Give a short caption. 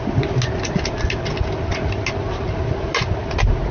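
Irregular small clicks and a few louder knocks of a palm router's clear plastic base and thumbscrew being handled while a straight guide is fitted.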